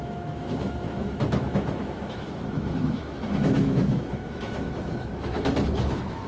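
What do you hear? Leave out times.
Interior running noise of a Kawasaki C151 metro train under way, its traction motors whining in a tone that slowly climbs in pitch as the train gathers speed. The wheels rumble over the track.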